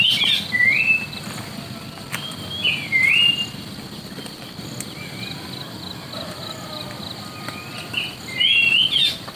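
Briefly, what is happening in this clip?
Songbirds singing short, repeated whistled phrases in bursts.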